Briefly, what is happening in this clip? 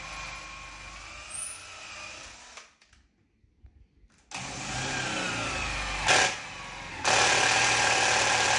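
Cordless drill boring pilot holes through a wooden cabinet drawer front, run in repeated bursts that start and stop abruptly, the motor pitch rising and falling with the trigger.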